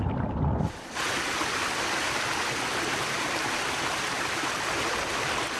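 A low, muffled rumble that cuts off about half a second in, replaced by a steady loud rushing of river water flowing over rocks.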